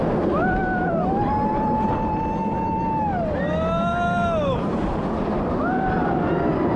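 Roller coaster riders screaming in long, held cries that rise and fall, one held for about two seconds and others overlapping. Under them runs the loud rush of wind and rumble of the train at speed.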